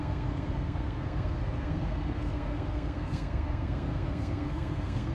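Paint spray booth ventilation running: a steady rush of air with a constant low hum.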